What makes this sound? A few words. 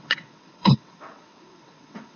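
spoon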